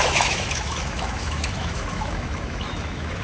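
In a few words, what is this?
water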